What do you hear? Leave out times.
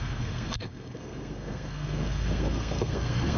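Ford 6.7 Powerstroke diesel pickup engine running steadily at idle.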